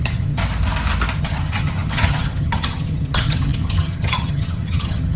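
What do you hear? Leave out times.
Siberian husky crunching nachos off the floor: a fast, irregular run of crisp crunches and clicks.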